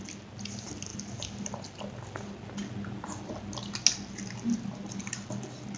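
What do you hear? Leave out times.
A small dog chewing and crunching dog treats: soft, scattered crunches.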